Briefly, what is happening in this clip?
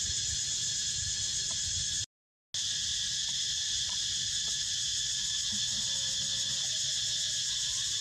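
Steady, loud chorus of insects buzzing in the trees.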